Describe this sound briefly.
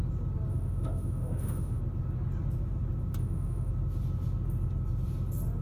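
Steady low rumble of a ferry's engines heard from on board, with a faint steady hum above it. A few short knocks break in.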